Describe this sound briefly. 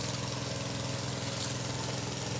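Small engine running at a steady speed, driving a water pump that is draining the ditch, with muddy water rushing from the outlet.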